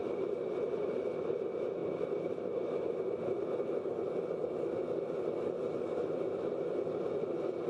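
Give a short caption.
Waste oil burner running on forced air from a 12-volt bilge blower: a steady, loud rushing of flame and air, with a faint high steady tone over it.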